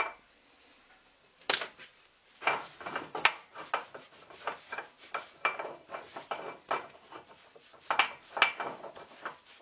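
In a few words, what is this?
metal parts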